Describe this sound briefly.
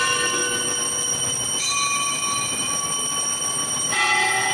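Altar bells ringing for the elevation of the host at the consecration.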